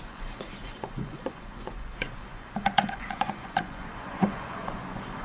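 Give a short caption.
A hand Phillips screwdriver turning screws into T-nuts through a kayak motor mounting plate, making scattered small clicks and ticks as the tip seats and the screws turn.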